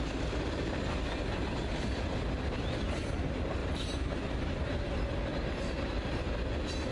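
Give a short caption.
Long freight train of covered hopper cars rolling steadily over a ballasted concrete bridge: a continuous rumble of steel wheels on rail.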